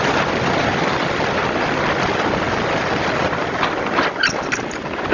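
Wind rushing over the action camera's microphone and tyre noise from a moving bicycle, with a run of sharp clicks and rattles in the second half as the bike rolls over rougher ground.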